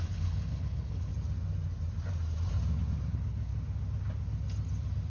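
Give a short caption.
454 cubic-inch big-block Chevy V8 in a Chevy Silverado 2500 truck, running with a low rumble and picking up briefly a few times.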